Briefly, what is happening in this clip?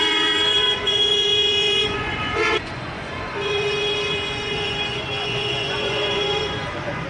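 Busy road traffic at a crowded intersection.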